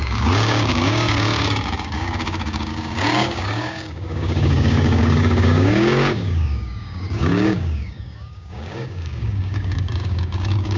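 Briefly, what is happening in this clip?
Monster truck engines revving hard, the pitch climbing and dropping again and again as the trucks accelerate and let off, with a few short lulls.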